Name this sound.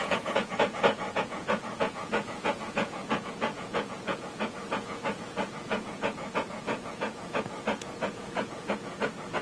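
dog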